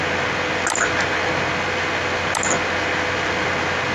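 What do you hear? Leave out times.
Computer mouse clicking.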